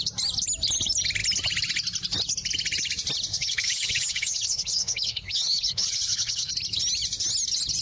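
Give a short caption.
Bird-lure recording of a noisy flock of small songbirds: dense, continuous high-pitched chirping and twittering.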